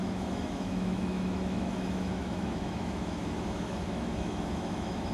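Steady rushing hum inside a standing Kawasaki C151 metro train car, the sound of its equipment and ventilation running while it waits at an underground platform. A low hum under the noise fades out about two seconds in.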